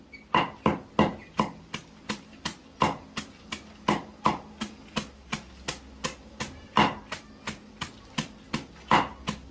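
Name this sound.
knife chopping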